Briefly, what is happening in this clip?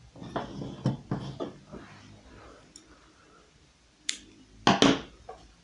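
Scattered rustles and light knocks of hands working yarn and a crochet hook.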